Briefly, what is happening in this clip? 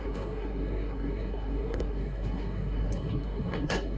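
A steady low machine hum fills the small room, with a few scattered light clicks and knocks.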